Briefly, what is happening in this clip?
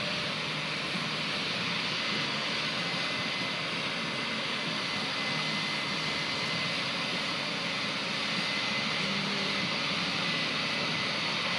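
Steady engine and machinery roar, mostly a broad whooshing hiss, with a faint high whine and a low hum running under it.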